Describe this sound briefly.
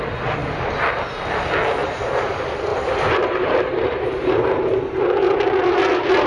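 Jet engine noise from a fighter jet flying a display pass, loud and continuous.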